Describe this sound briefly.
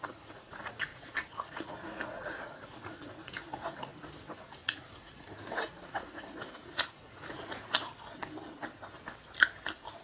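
Close-miked chewing and biting of rice and sweet-and-sour fish with pineapple.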